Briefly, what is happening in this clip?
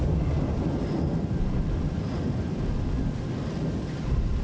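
Heavy rain pouring steadily.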